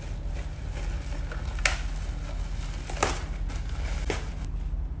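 Plastic garment bag crinkling as it is handled and opened, with three sharp clicks a second or so apart.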